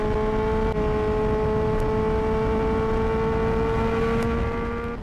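Kawasaki Z H2's supercharged inline-four pulling steadily in fourth gear under acceleration, its note rising slowly, over heavy wind rush. The engine note drops away near the end.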